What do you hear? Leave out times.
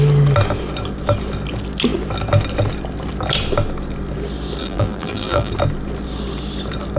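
Close-up chewing and crunching of a chocolate chip cookie, with scattered sharp clicks of cutlery against a dish.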